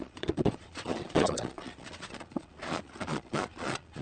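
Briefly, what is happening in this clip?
Pencil scratching across particleboard as a wooden-block scribe is slid around the edge of the disc to mark a line: a run of short, irregular scrapes and rubs.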